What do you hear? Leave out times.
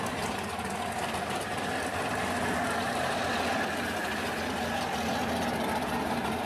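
Engine of a 1969 Camaro pro street drag car idling loudly and steadily.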